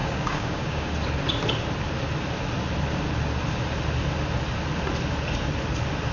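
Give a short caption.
Steady low outdoor rumble.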